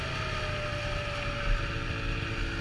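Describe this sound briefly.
Snowmobile engine running at low speed.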